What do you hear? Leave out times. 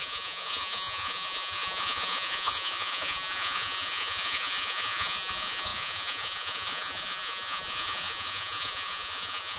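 Ground chicken sizzling in hot oil in a nonstick pot, a steady hiss, with a few light taps of the spatula as it is stirred.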